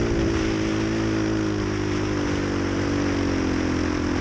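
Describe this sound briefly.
KTM 450 XC-F dirt bike's single-cylinder four-stroke engine running under load, its pitch rising and falling as the throttle is worked.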